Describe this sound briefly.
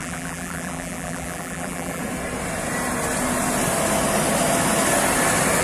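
Case IH Axial-Flow 6150 combine harvester running under load while cutting and threshing triticale: a steady drone of engine and threshing machinery carrying several steady whining tones. It fades a little and swells again as the machine moves away and comes closer.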